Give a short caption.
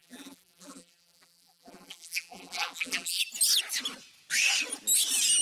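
Macaque monkeys fighting over food: short grunting calls throughout, broken by several loud bouts of shrill screaming.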